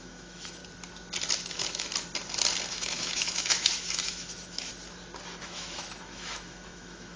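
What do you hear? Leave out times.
Hands working flour into an egg-and-oil dough in a bowl.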